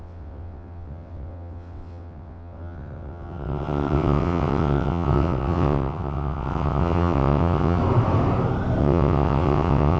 Workers putting macadam roofing for water isolation.
Saint-Gilles, Belgium, December 2011